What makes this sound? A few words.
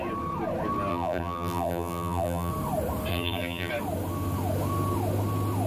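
fire truck siren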